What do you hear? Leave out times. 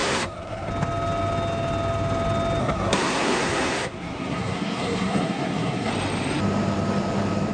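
Marine UH-1Y Venom helicopters running on the ground with rotors turning: a steady turbine whine over a low rotor hum.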